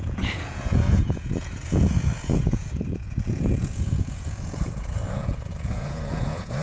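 Off-road motorcycle engine coming down a rocky gully, its revs rising and falling with the throttle, growing louder toward the end as it approaches.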